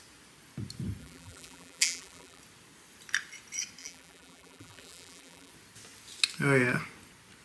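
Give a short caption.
Light clicks, taps and knocks of small metal carburetor parts and a hose being handled as a Honda EM400 generator carburetor is taken apart by hand.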